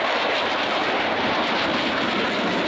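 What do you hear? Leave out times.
Dassault Mirage 2000 jet fighter's SNECMA M53 turbofan engine roaring loudly as the jet flies past.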